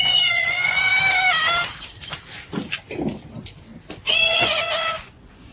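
Domestic cat meowing twice: a long meow of nearly two seconds that falls a little in pitch at its end, then a shorter meow about three and a half seconds in.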